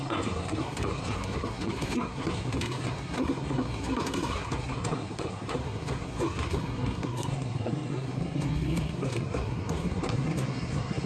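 An ice pick chipping a block of ice in a steel pot, about three sharp strikes a second, thinning out and stopping near the end. Under it runs a steady engine hum.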